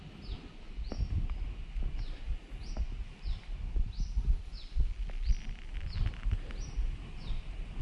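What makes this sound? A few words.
bird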